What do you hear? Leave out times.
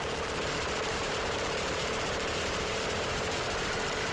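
Dirt bike engine running under way.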